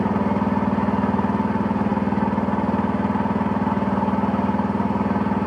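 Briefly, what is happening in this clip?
Engine of a narrow wooden motorboat running steadily at one even pitch while the boat is under way.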